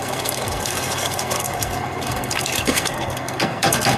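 Canned hominy being emptied from a large can into a stockpot of chicken broth: a steady watery hiss, then about two and a half seconds in a quick run of sharp knocks and splashes as the kernels drop into the broth and the can is worked against the pot.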